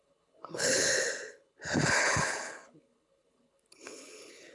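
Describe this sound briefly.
A woman crying.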